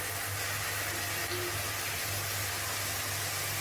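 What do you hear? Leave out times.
Peeled field beans deep-frying in hot oil: steady sizzling of the oil, still foaming as the soaked beans give up their moisture.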